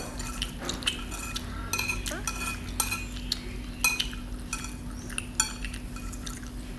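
Chopsticks clinking and scraping against a bowl of instant noodles while eating, in irregular short clicks, a couple a second, some with a brief ring. A faint steady hum runs underneath.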